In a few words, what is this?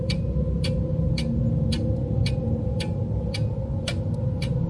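clock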